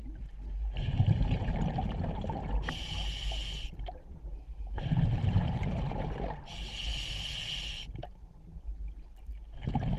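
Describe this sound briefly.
Scuba diver breathing through an open-circuit regulator, heard underwater: a short hiss from the regulator on each inhale.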